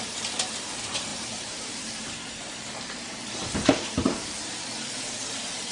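A foil-lined baking tray being slid into an oven and the oven door shut: a few light clicks, then two sharp knocks close together about four seconds in, over a steady low hiss.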